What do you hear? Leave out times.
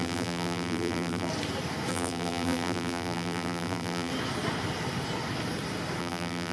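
Steady background of insects buzzing.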